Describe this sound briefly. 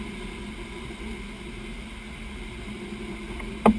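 Glider's audio variometer beeping in a rapid steady series.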